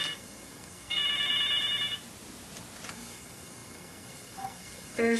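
Telephone ringing: two rings of about a second each, with a short pause between them.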